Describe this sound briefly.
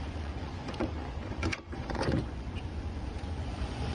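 Plastic bulb socket on the back of a car tail light assembly being twisted and pulled out of the housing.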